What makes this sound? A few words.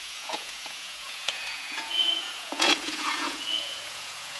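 stirring pan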